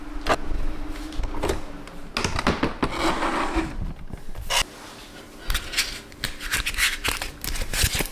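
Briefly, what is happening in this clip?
Handling noise: many sharp clicks, knocks and rustles over a faint steady hum, beginning as the slats of plantation shutters are pushed open and later as a cable is handled at a desk.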